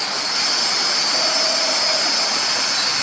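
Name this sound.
insects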